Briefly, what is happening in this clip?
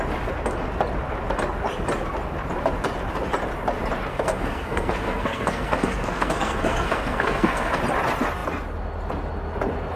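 Steel wheels of passenger coaches rolling past close by, with a steady rumble and many sharp clicks as the trucks cross the rail joints.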